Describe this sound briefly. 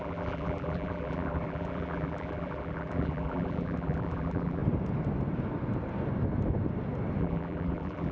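TEM14 twin-diesel shunting locomotive running as it moves a container train, a steady dense rumble of engine and rolling wheels with faint clicks.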